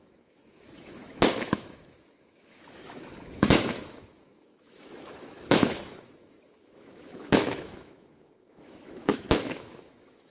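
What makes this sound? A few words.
fireworks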